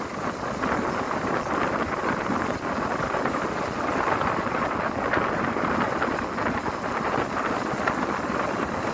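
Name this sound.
vehicle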